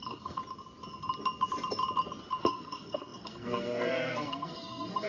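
Sheep bleating once, about three and a half seconds in, a wavering call lasting about a second, over a constant light clinking of livestock bells.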